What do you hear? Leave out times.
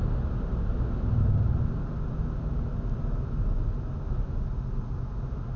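BMW M240i at speed, heard from inside the cabin: a steady low rumble of road and tyre noise with no clear engine note.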